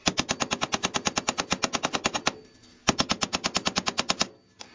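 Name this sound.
hammer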